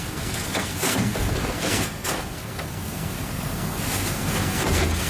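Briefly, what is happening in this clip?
Rustling hiss of clothing and body movement close to the microphone, dotted with small clicks and crackles, as a person stands and moves.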